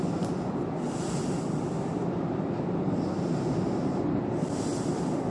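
Steady low rumble of an underground railway station, with two brief swells of hiss, about one and four and a half seconds in.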